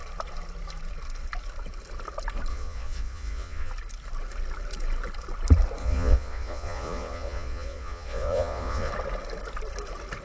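Underwater sound picked up by a camera submerged in the sea: muffled water movement with faint scattered clicks, and two low thumps about five and a half seconds in.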